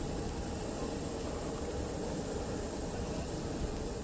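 Jet aircraft engine running steadily on the ground: a constant rumble with a steady high whine.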